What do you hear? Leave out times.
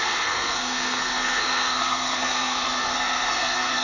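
Heat gun blowing steadily.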